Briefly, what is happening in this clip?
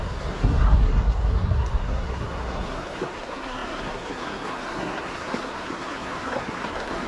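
Shallow river water running steadily over a rocky riffle.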